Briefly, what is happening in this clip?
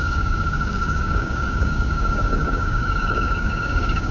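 Steady high-pitched trilling from calling animals, unbroken throughout.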